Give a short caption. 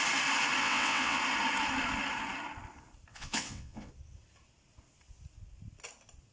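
Food processor motor blending thick mayonnaise: it starts up, runs steadily.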